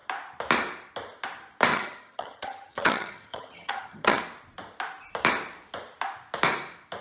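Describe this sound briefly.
Table tennis rally against a thin MDF rebound board: the ball clicks off the bat.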